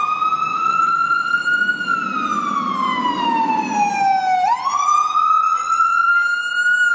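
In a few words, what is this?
siren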